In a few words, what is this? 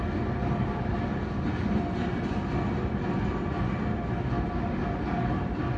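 mechanical drone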